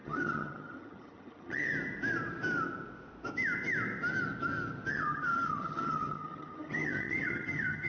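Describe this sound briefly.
High whistled notes, each short and sliding quickly downward, repeated in quick clusters, with clicks among them.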